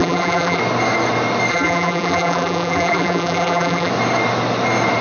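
Slitting saw on a milling machine cutting through a metal ring, a steady machine-and-cutting noise with a high squeal that pulses about twice a second.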